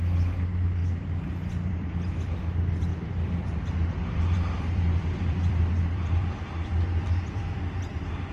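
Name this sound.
electric train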